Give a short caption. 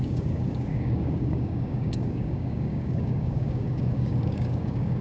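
Steady low drone and wash of the sea against a rock breakwater, with a few faint clicks from the spinning reel as the jig is worked back.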